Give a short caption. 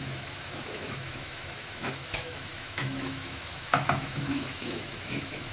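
Cabbage manchurian balls deep-frying in hot oil over a medium-to-high flame, a steady sizzle.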